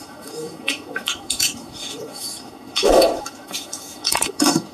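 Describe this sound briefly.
Close-up eating sounds of two people eating rice and curry with their hands: wet smacking, squishing and small clicks of chewing and fingers.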